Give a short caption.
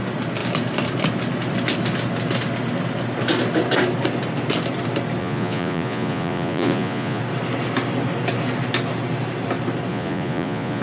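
A utensil chopping and scraping raw ground beef in a stainless steel Instant Pot inner pot, giving irregular clicks and knocks against the metal over a steady low hum.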